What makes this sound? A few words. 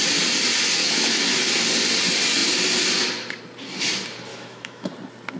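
clicks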